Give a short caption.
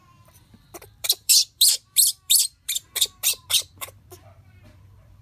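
Baby monkey cries.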